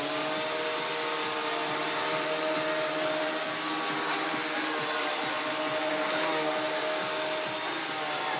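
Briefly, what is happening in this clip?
Wertheim 4412 cylinder vacuum cleaner running, its motorised power head with a metal beater-bar brush roll working over carpet. Steady motor whine whose pitch shifts up and down at times.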